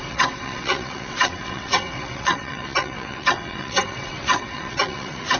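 Steady ticking, about two evenly spaced ticks a second, each a sharp click with a slight ring, laid on the soundtrack over the title card.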